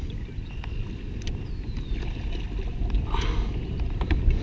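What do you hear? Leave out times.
Water lapping and splashing against the side of a kayak, under the low rumble of wind on the microphone, with scattered light clicks and knocks.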